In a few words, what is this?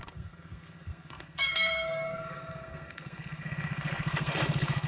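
motorcycle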